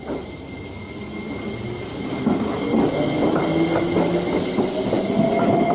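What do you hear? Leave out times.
Keikyu electric train's traction inverter whining, rising slowly in pitch as the train accelerates.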